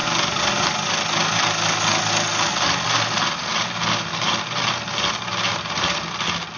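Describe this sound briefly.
Wilesco model live steam tractor running, its stamped metal gears making a noisy, fast rattling clatter.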